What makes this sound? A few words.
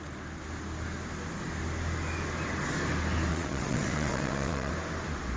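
background noise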